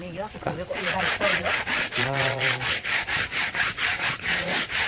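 A rhythmic scraping, about four to five short strokes a second, starting about a second in. A man's voice comes briefly near the start and once more, as a held tone, around the middle.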